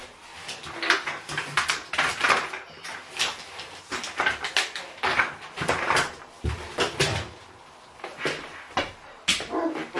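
Irregular clicks, knocks and rustles of a Numatic Henry vacuum cleaner being handled with its motor off, its wand moved about and its motor head lifted off the tub. A short low pitched call sounds at the very start and again about nine and a half seconds in.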